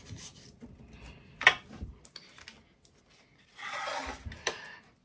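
Topps Match Attax trading cards handled by hand: a sharp click about one and a half seconds in, a short rustle of cards sliding against each other about three and a half seconds in, then another click.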